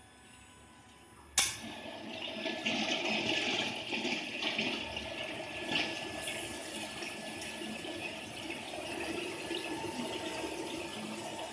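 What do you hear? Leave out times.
Water spray quench on an induction hardening machine.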